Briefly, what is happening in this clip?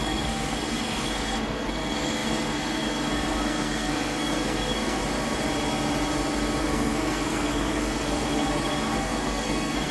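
Star SV-12 CNC Swiss-type lathe running with a steady mechanical hum and a high steady whine.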